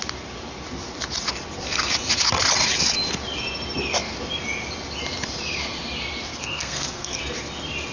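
Fingers handling a cardboard 2x2 coin holder: light clicks, then a crinkling rustle about one and a half to three seconds in as the holder is turned over. Faint high chirps continue through the rest.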